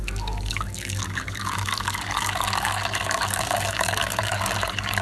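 Coconut milk poured in a thin, steady stream into a cut-glass bowl, splashing and frothing as the bowl fills. The pour starts about half a second in.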